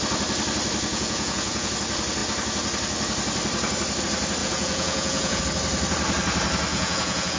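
Laminating machine running steadily: an even mechanical drone with a fast low pulse and a steady hiss over it.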